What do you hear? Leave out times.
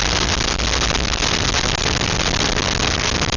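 Small FPV quadcopter in flight: its motors as a loud, harsh, distorted buzz, with a low steady hum underneath.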